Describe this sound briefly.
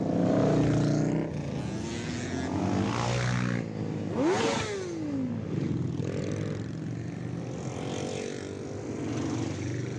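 A group of motorcycles riding past one after another, engines running and revving.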